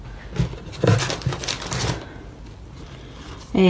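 Gift packaging crinkling and rustling as it is handled, starting about a second in and lasting about a second.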